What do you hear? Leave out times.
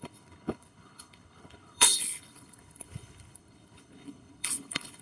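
Metal fork clinking and scraping against a stainless steel bowl as cooked instant noodles are stirred and lifted. Several sharp clinks stand out.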